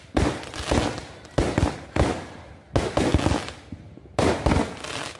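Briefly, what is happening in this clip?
Aerial fireworks bursting overhead.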